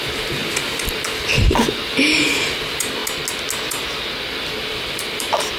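A baby's brief soft coos and small vocal sounds over a steady hiss. About two and a half seconds in there is a quick run of five sharp clicks, with two or three more near the end.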